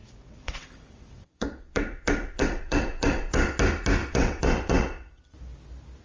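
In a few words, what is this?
hammer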